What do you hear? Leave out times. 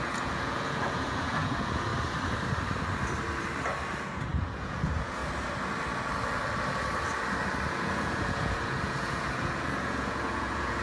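Straddle carrier's engine running steadily while its hoist lifts a boat clear of the water on slings.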